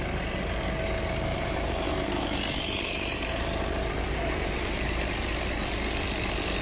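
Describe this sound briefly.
Kubota tractor's diesel engine running steadily under load as its loader grapple lifts and carries a large log.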